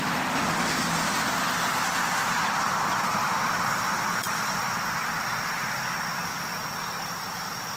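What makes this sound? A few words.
golf club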